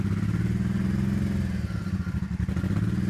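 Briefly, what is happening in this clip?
Honda Shadow Spirit's V-twin engine idling steadily.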